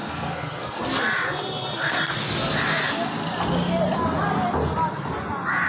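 A crow cawing: three harsh caws in quick succession through the middle, and one more near the end.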